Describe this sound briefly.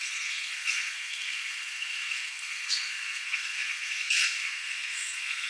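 Birds chirping and calling over a steady outdoor background hiss.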